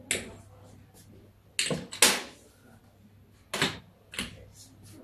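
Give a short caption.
Irregular sharp knocks and clicks, about a dozen of them.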